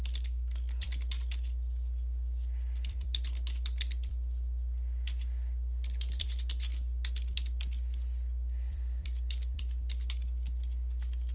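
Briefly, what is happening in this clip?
Typing on a computer keyboard: runs of quick keystrokes with short pauses between them, over a steady low hum.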